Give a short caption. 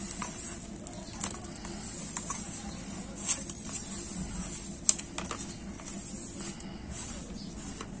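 Hand kneading crumbly flour-and-ghee dough on a stainless steel plate as water is worked in: soft pattering and squishing, with scattered light clicks against the steel. A faint steady hum runs underneath.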